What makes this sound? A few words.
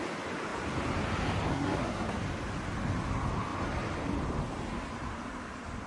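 wind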